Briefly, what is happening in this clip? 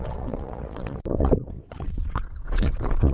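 Seawater sloshing and splashing over a camera held at the surface.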